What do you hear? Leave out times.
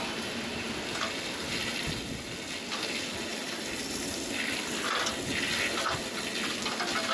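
Garden hose spray nozzle on its jet setting, shooting water up into soffit vents: a steady hiss of spray and splashing.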